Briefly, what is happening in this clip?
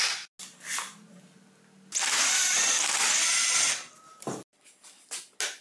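Tools working on the cast-metal housing of an old chisel mortiser during disassembly.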